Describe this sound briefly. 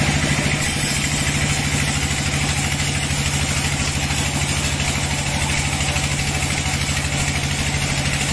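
Sawmill bandsaw running steadily with its blade cutting lengthwise through a teak log.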